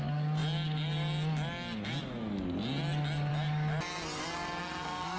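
Large-scale HPI 5T RC truck's two-stroke gas engine heard onboard, held at high steady revs, dipping and picking up again twice as the throttle is eased and reopened. About four seconds in the sound cuts to more distant RC buggy engines revving.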